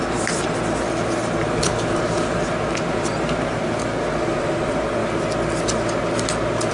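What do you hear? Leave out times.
Small plastic clicks and light scratching of fingers handling a thin laptop LCD panel and pressing its display cable connector into place, a handful of sharp ticks scattered through.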